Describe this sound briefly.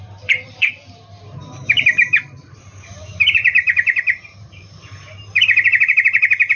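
Yellow-vented bulbul (trucukan) calling.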